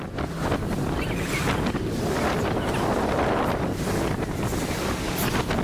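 Wind buffeting the microphone over small waves washing onto a pebble lakeshore: a steady, fairly loud rushing noise with a heavy low rumble. It cuts in suddenly out of silence just after the start.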